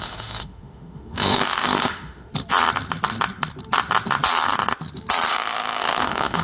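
Small full-range speaker driver from an Omaker M4 portable speaker, overdriven by an amplifier, blasting rasping, distorted sound in choppy bursts, then steadily from about five seconds in. Its voice coil is already damaged and burning from the overload.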